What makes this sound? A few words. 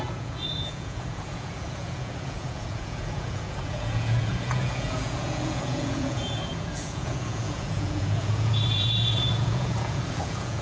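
vehicle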